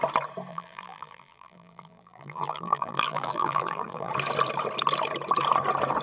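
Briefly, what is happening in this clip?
Underwater rush of moving water with bubbling and small clicks, as heard through a camera underwater.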